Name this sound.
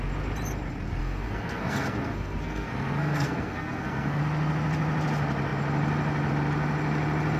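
truck engine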